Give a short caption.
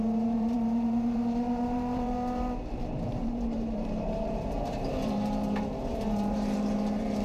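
Race car engine heard from inside the cockpit, pulling hard through the gears at a race start.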